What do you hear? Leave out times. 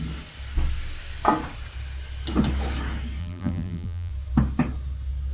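Hot oil sizzling steadily in an iron wok as fried potato fries are scooped out, with about six sharp clinks and scrapes of a metal ladle against the pan.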